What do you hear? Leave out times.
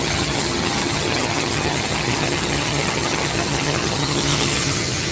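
Waterfall pouring over rock into a rainy-season mountain stream, a steady, even rush of water.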